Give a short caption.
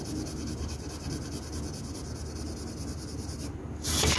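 Graphite shading pencil rubbing quietly on paper in steady back-and-forth strokes, blending dark tone.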